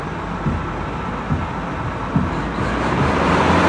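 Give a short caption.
Semi-truck air horn with several pitches: one long held blast.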